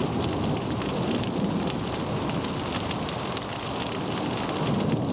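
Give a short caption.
Rain falling steadily in a thunderstorm.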